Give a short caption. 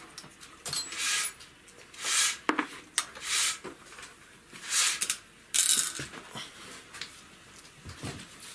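Metal-on-metal clinks and clicks of an open-end wrench working the hex bolts of the adapter plate on a Shtenli walk-behind tractor engine as they are unscrewed. The clinks come irregularly, a few close together at times.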